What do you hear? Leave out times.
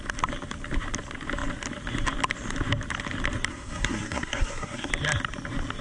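Rain: many irregular drops tapping close to the microphone over a steady low rumble.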